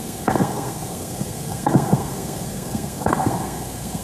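Tennis ball struck by racquets in a rally on grass, three crisp hits about a second and a half apart, each followed by a softer tick.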